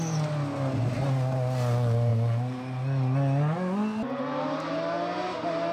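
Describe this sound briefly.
Hillclimb racing cars, a closed GT car and open sports prototypes, accelerating uphill in succession, their engines revving up and dropping back through gear changes.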